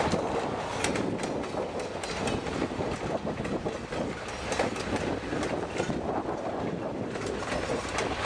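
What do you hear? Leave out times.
Diesel-hauled passenger train passing close by: its wheels click over the rail joints as the coaches roll past.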